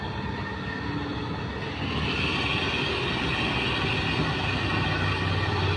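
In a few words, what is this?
truck engine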